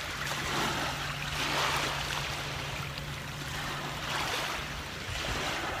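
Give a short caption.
Ocean waves washing onto a sandy beach.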